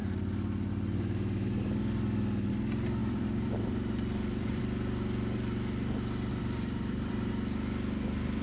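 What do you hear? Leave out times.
Quad (ATV) engine running steadily under load as it climbs a rutted forest track, heard from on board.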